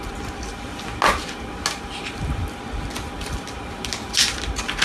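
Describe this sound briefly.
Plastic DVD case being handled and opened.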